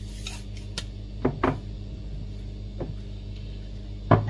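A few light clinks and knocks of kitchen utensils against a cooking pot, over a steady low hum. The loudest knocks come near the end.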